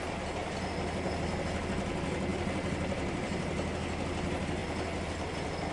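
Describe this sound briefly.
1 HP belt-driven single-cylinder air compressor pump running steadily with its cylinder head off, driven by its electric motor to bed in newly fitted piston rings.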